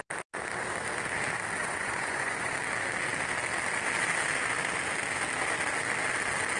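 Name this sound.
firecrackers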